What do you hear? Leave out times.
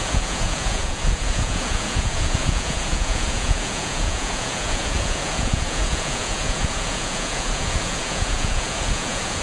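Steady rushing noise of Horsetail Falls, a tall waterfall plunging into its pool, with wind buffeting the microphone as a fluctuating low rumble.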